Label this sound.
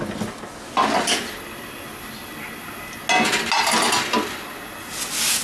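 frying meat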